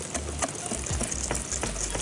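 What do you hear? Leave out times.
Wire whisk beating pancake batter in a glass bowl: faint, irregular light clicking of the wires against the glass.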